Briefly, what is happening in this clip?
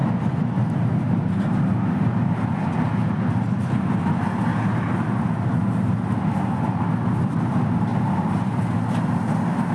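Ride noise inside a moving LAZ E301D1 trolleybus: a steady low rumble of tyres, road and running gear.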